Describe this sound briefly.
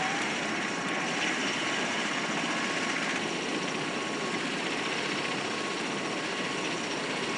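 MV-22B Osprey tiltrotor running on the ground with its rotors turning.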